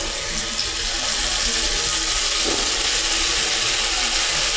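Breaded onion strings deep-frying in oil: a faint, steady sizzle that grows slowly louder from about a second in.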